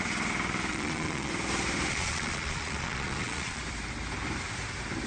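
Long-tail boat's engine running steadily at cruising speed, with water rushing along the hull.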